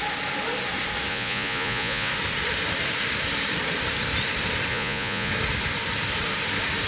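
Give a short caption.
GWR 5700 Class pannier tank steam locomotive arriving with its coaches.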